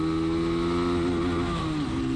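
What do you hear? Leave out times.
Brixton motorcycle engine under way.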